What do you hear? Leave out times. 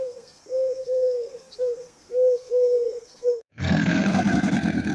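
A run of separate animal sounds. First a steady hiss.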